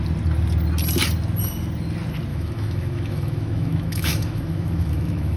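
Soaked mixed split lentils tipped into a steel pressure cooker pot, landing in two brief batches about a second in and about four seconds in, over a steady low hum.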